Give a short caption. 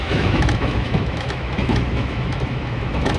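Diesel railcar on the Tsuyama Line running at speed, heard from inside the carriage: a steady low running rumble with its wheels clicking irregularly over the rail joints.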